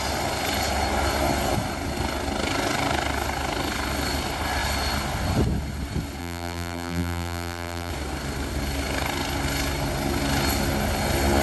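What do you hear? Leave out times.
Agusta A109E Power twin-turbine helicopter running on the ground with its main rotor turning: a steady high turbine whine over the rotor and engine noise.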